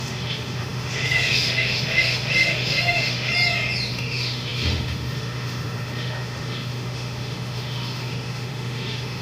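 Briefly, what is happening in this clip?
Parakeets calling.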